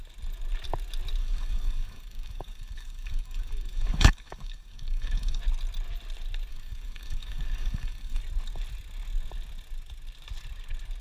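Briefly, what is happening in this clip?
Wind rumbling on a helmet-mounted action camera's microphone as a mountain bike rides down a rough dirt and rock trail, with the bike rattling and knocking over the bumps.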